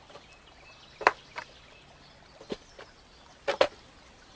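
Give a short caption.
Laser-cut MDF pieces of a miniature kitchen model clicking and knocking as they are handled and pressed together: a few sharp, separate wooden clicks.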